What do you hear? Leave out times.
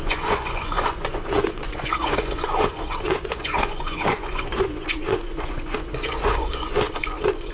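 Shaved ice being chewed and crunched close to the microphone: a dense, continuous run of crisp crunches.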